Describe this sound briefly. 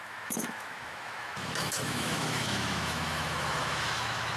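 Four short bursts of clicking from a wrench loosening the nut on a standby generator's oil drain hose.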